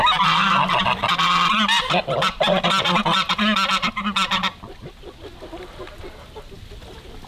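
Domestic geese honking loudly and repeatedly at a feed trough, stopping abruptly about five seconds in.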